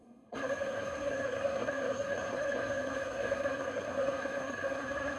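Grind-by-weight espresso grinder's motor starting about half a second in and grinding coffee beans through its burrs into the portafilter at a steady pitch, then cutting off suddenly near the end as its built-in scale reaches the 19 g dose.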